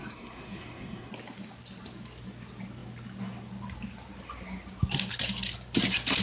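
Rustling and scratching of a hand rummaging in a fabric suitcase, faint at first, then a louder cluster of quick rustles and clicks about five seconds in, with a brief squeak near the end.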